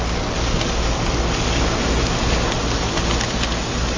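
Food sizzling on a hot gas grill, with fish fillets and buttered bread on the grates: a steady hiss with faint crackles over a low rumble from the burners.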